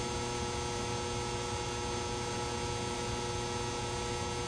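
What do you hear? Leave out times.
Steady electrical hum with several constant tones over a low hiss, unchanging throughout; no other sound stands out.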